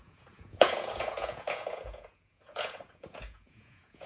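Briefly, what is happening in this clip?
Rustling with a few light knocks and clicks.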